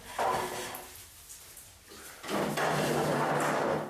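Wooden dining furniture dragged across a wood floor: a short scrape about half a second in, then a longer, louder scrape near the end.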